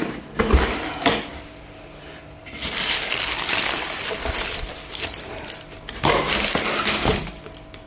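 Tissue paper rustling and crinkling as it is pulled back from the shoes in a cardboard shoebox, in two long spells in the second half. A few knocks of the shoebox being opened come first.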